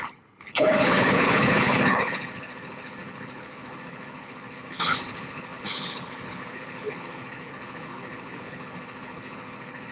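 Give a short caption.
Perlite mortar packing machine.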